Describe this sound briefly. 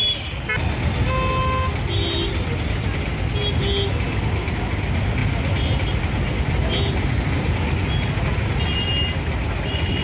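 Road traffic stuck in a jam: a steady rumble of idling and creeping engines from buses, cars and motorbikes, with frequent short horn toots scattered throughout.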